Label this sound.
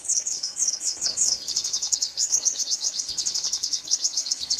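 white-eye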